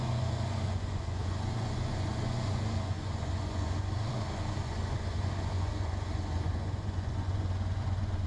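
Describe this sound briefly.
Polaris RZR 900 side-by-side's parallel-twin engine running as it drives a dirt trail, heard from inside the open cab.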